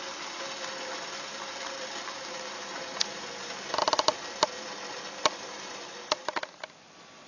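Steady hiss of a homemade double-wall alcohol stove burning under a metal kettle, with a few sharp clicks and a quick run of ticks about three and a half seconds in. The hiss cuts off suddenly shortly before the end.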